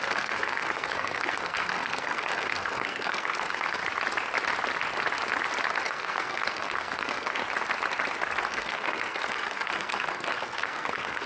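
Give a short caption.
Audience applauding.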